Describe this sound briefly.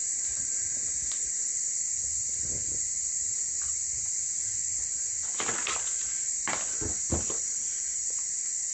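Steady, high-pitched chirring of insects.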